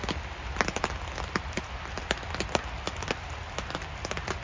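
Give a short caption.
Rain falling in a forest, with raindrops hitting an awning in irregular sharp ticks.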